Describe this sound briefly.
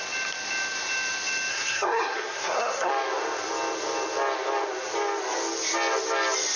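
Amtrak P42DC diesel locomotive's air horn sounding a horn show.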